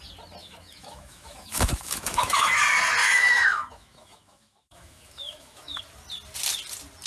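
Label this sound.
chicken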